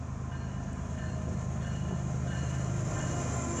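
CN freight train's lead diesel locomotives approaching and running past close by, the low engine drone getting louder as they draw level.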